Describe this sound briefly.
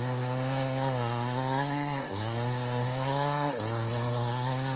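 New West 628 two-stroke chainsaw with a 24-inch bar at full throttle, cutting into the buttressed base of a sengon tree.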